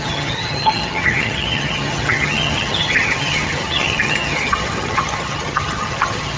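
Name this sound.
rain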